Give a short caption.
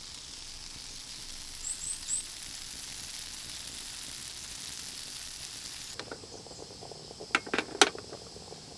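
A steady hiss from a stovetop waffle iron cooking on its burner, with a few faint bird chirps.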